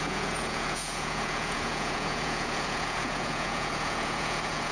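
Rear-loading garbage truck's diesel engine idling steadily.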